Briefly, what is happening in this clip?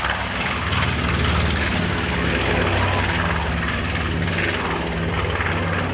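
North American B-25 Mitchell's twin Wright R-2600 radial engines.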